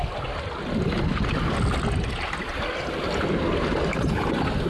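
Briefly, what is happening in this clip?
Wind buffeting the microphone in uneven gusts, with sea water sloshing and a few faint clicks.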